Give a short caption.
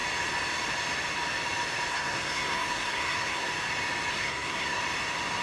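Loaded coal hopper cars rolling past with loud flange squeal, the wheels screeching against dry rails on the curve.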